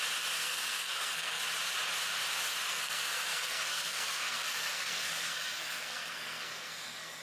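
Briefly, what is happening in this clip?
Wheat-based organic absorbent loaded with potassium nitrate burning in a very energetic self-propagating reaction, the nitrate oxidizer feeding the wheat as fuel.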